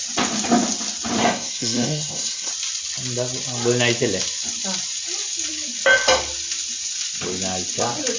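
Chopped garlic and green chillies sizzling steadily in hot oil in a pan as they are sautéed and stirred. A brief knock, likely a utensil against the pan, comes about six seconds in.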